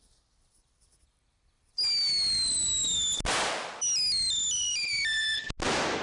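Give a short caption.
Paper-wrapped Whistling Thunder firecracker going off.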